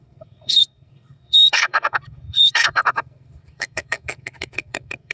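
Grey francolin calling: a short high whistled note, then two phrases that each open with a high whistle and break into a quick rattle of harsh notes, followed by a run of evenly spaced sharp clicking notes, about six a second, growing fainter toward the end.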